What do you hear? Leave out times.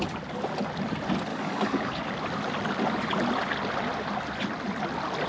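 Water washing against the hull of a small plywood sailing skiff under way, with wind on the microphone.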